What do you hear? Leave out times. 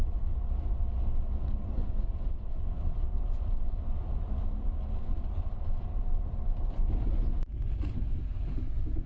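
Scania coach on the move, heard from inside the cabin.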